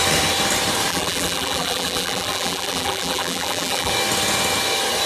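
Electric hand mixer running steadily, its beaters whirring through eggs and sugar in a glass bowl, whipping them until thick and pale for pukis batter.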